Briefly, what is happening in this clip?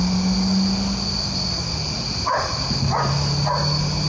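Crickets chirping steadily in the evening, with a low steady drone beneath them in two stretches.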